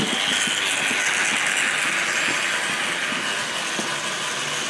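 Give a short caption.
OO-gauge model trains of plastic tank wagons running on the layout's track: a steady mechanical rattle and rumble of wheels and motor.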